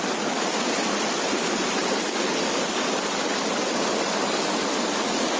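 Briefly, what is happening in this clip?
Waterfall pouring steadily: an even, unbroken rush of falling water, with almost no low rumble.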